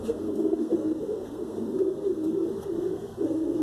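Several homing pigeons cooing at once, their low coos overlapping continuously.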